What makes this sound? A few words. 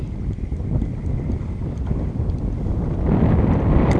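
wind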